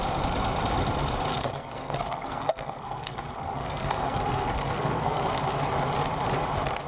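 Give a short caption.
Steady rush of wind and road noise on a camera riding on a racing bicycle in a pack of cyclists.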